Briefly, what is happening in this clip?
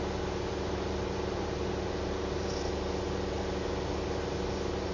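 Steady hum and low rumble inside a SEPTA rail car, with several even hum tones from its running equipment, and a few faint high ticks late on.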